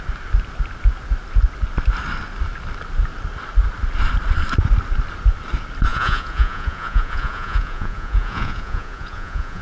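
Shallow seawater sloshing and lapping as someone wades, with many irregular low thumps close to the camera.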